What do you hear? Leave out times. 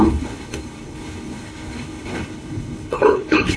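Earthenware donabe pot and its ceramic lid clinking and knocking as they are handled and the lid is set on.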